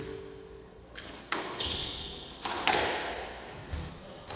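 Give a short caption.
Squash rally.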